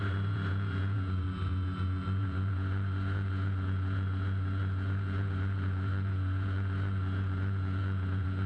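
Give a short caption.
DJI Phantom quadcopter's motors and propellers running with a steady buzzing hum, heard through the GoPro mounted on the drone.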